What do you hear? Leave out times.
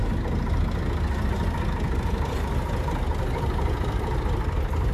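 Heavy diesel engine idling steadily.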